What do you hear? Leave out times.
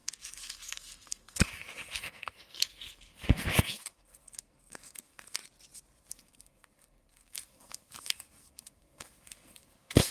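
Crinkly packaging being handled: crumpled and torn in a long run of dense crackling.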